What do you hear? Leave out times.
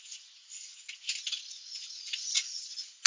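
Hand work at a bench: a snap-off utility knife scoring and scraping along tape-lined plastic strips on a cutting mat, with many small clicks, taps and rustles as the strips and tape are handled.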